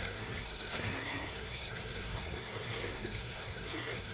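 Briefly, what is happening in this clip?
Insects keeping up a steady, high-pitched drone on one pitch.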